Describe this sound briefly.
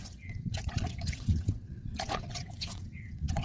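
Water sprinkled over freshly planted seedlings, splashing onto the soil in irregular spatters.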